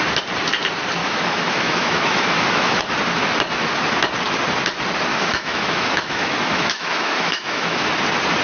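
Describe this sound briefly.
Hammer and sledge blows striking a red-hot leaf-spring steel axe blank on a steel anvil.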